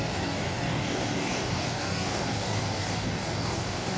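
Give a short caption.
Liebherr 996 and Hitachi 5500 mining excavators loading haul trucks, their engines and the trucks' engines running together as one steady deep drone without a break.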